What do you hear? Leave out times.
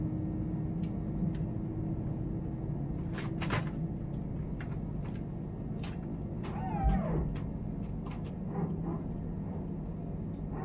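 Airbus A320 cabin noise while taxiing: a steady engine hum and rumble.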